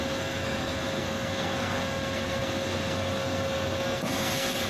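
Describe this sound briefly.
Doosan DNM400 vertical machining center running tool changes on its 30-position automatic tool changer.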